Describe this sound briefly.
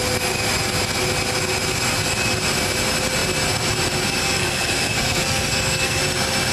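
Jet aircraft engines running on the apron: a steady rushing roar with a high, unchanging whine over it.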